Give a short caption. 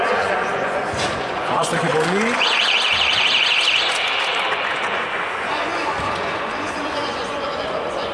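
Echoing gym-hall ambience: many overlapping player and spectator voices and a basketball bouncing on the hardwood court in short knocks.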